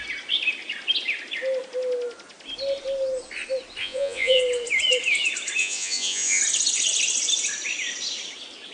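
Forest birds chirping and calling all around, with a string of short low whistled notes from about two to five seconds in. A high, rapidly pulsing insect buzz runs underneath, strongest near the end.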